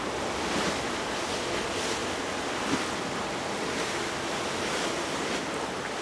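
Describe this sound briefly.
Steady wind buffeting the microphone over choppy sea water.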